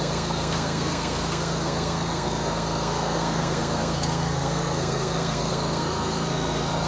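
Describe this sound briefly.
An engine running steadily at idle, a constant low drone.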